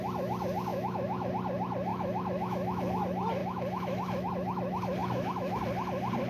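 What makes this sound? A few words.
siren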